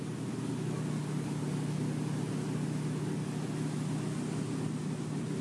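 Ski boat's engine running steadily at towing speed, a constant hum under the loud rush of water churning in the wake.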